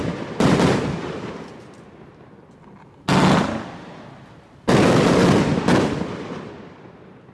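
A 49-shot fireworks cake of 30 mm gold willow shells firing its last shots: about five sharp bangs, two close together at the start, then one about three seconds in and two more around five and six seconds, each fading out over a second or so.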